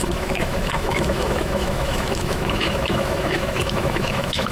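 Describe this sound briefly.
Close-miked chewing of a mouthful of rice and side dishes, with soft wet smacks and small clicks from the mouth and fingers.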